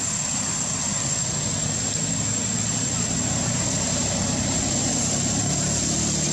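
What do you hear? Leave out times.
Steady outdoor background noise.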